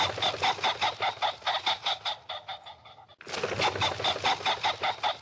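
A pheasant calling in a rapid run of short repeated notes, about five or six a second. The run breaks off abruptly about three seconds in and starts again a moment later.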